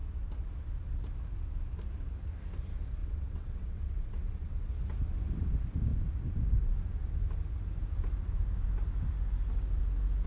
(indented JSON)
{
  "title": "cologne, rothgerberbach, verkehr an ampelkreuzung",
  "date": "2008-09-07 11:01:00",
  "description": "verkehr mittags im intervall der ampelanlage an grosser strassenkreuzung\nsoundmap nrw - social ambiences - sound in public spaces - in & outdoor nearfield recordings",
  "latitude": "50.93",
  "longitude": "6.95",
  "altitude": "53",
  "timezone": "Europe/Berlin"
}